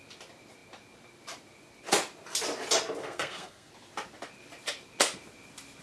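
A string of sharp knocks and clatters from hard objects being handled while someone rummages, busiest from about one and a half to three seconds in, with a few more single knocks after that, the last of them one of the loudest.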